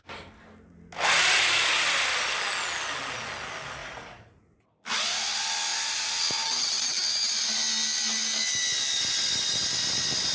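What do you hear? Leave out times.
A few clicks as a bar clamp is tightened.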